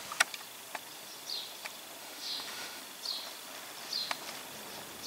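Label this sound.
animal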